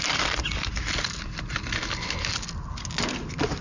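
Small plastic packet of oil pump bolts crinkling and tearing as it is opened by hand, in irregular sharp crackles.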